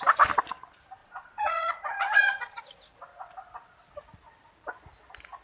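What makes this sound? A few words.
chicken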